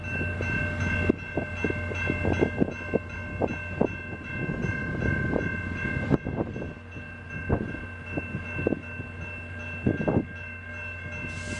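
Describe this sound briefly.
Level-crossing warning bell ringing continuously, over the low steady hum of a VIA Rail diesel locomotive idling at the station. Irregular louder rumbles come and go.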